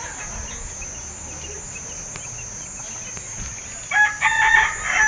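A domestic fowl calling loudly about four seconds in: a harsh, pitched call broken into a quick run of notes, over a steady high-pitched whine.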